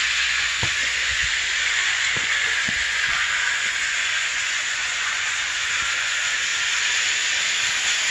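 1937 Scalecraft OO gauge electric toy train running on its metal track: a steady hiss-like running noise with a few faint clicks in the first half.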